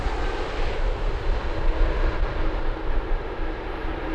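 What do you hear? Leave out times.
Boeing 767-200 cargo jet landing.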